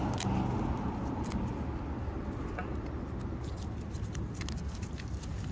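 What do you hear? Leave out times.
Blocks of gym chalk being crushed and broken by hand: a soft crumbling crunch with scattered sharp cracks.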